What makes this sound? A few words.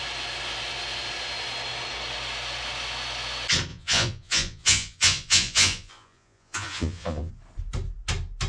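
table saw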